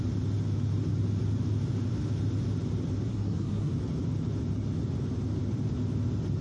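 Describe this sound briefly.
Cabin noise inside a Bombardier Dash 8 Q400 turboprop on final approach with the landing gear down: a steady low propeller drone under the rush of engine and airflow.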